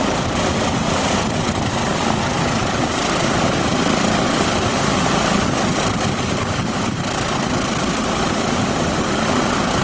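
Piper Cherokee 150's four-cylinder Lycoming engine idling steadily with the propeller turning while the plane stands on the ramp.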